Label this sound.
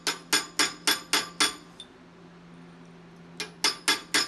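hammer and chisel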